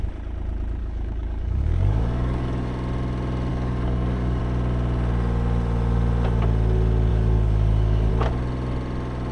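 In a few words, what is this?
excavator engine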